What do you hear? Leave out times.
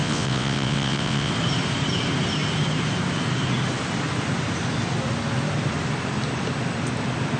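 Steady low background rumble at an even level.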